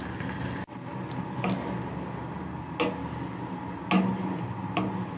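A spoon clicking now and then against the cooking pot while rice, peas and potatoes are stirred: about five faint, separate clicks over a low steady background.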